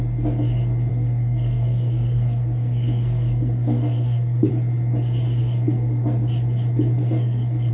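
Marker pen writing on a board in faint, short strokes, with a steady low hum underneath and one small tick near the middle.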